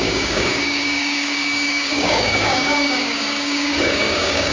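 Electric hand mixer running steadily, its beaters whisking batter in a plastic bowl: an even motor whine with no change in speed.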